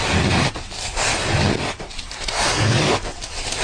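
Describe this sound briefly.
Close-miked biting and chewing of a chunk of frosty ice coated in green powder.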